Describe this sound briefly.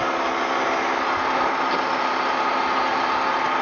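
Wells-Index vertical milling machine running steadily with a steady hum, its spinning cutter touching off on a metal wedge block clamped in the vise as the table is fed under it.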